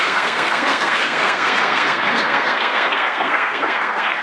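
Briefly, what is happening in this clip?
Audience applauding, starting suddenly and going on steadily.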